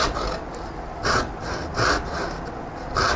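Back saw cutting across the grain of a small wooden blank in about five rasping strokes. These are the first kerf cuts for a groove that will be chiselled out.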